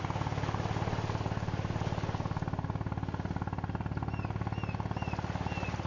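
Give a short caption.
Nature ambience: small birds chirping in many short, quick calls over a steady low background rumble, with a couple of brief swells of rushing noise.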